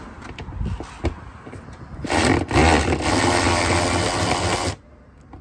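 Cordless power driver running in one burst of about two and a half seconds, starting about midway and cutting off abruptly, with a brief dip just after it starts. Before it come light clicks of plastic bumper trim being handled.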